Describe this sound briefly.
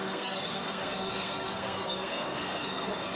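Kobelco SK850 demolition excavators at work: a steady diesel engine drone under the grinding and crunching of concrete and steel in the hydraulic jaws, with high metallic squealing coming and going.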